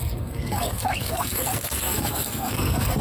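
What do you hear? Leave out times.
Several guinea pigs squeaking, with short chirps and calls, and shuffling through straw bedding close by, over a steady patter of rain.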